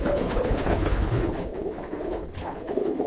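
Domestic pigeons cooing softly in a small enclosed loft.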